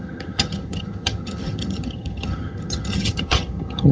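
Plastic clicks and ticks of a CD being worked on and off the centre hub of a clear plastic jewel case. The loudest is one sharp snap about three and a half seconds in.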